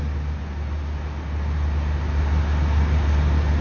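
A steady low hum under an even background rush, with no speech, during a pause in a talk.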